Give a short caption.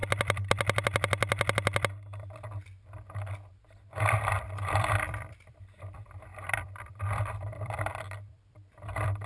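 Footsteps crunching and rustling through dry leaves and twigs, over a low rumble of handling noise on a gun-mounted camera.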